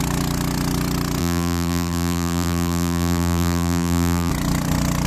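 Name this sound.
water pump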